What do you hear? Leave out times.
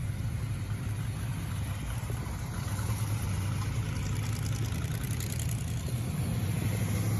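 Classic American cars and pickups driving slowly past one after another, their engines rumbling low and steady.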